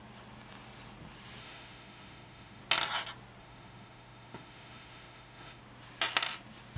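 Two short clattering rattles a few seconds apart, of a metal yarn needle being handled and laid down on a wooden tabletop, over a faint steady hum.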